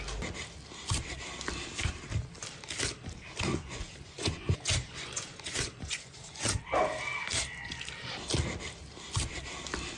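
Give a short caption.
Hand food preparation.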